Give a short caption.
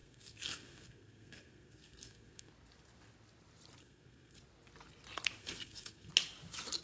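Fingers pressing and poking clear glitter slime in its plastic container, giving clusters of wet pops and crackles with quiet stretches between.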